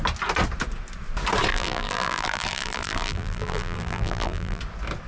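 Items being cleared off a countertop by hand: scattered knocks and clicks, with a longer rustling scrape from about one to three seconds in as a large desk mat is pulled off.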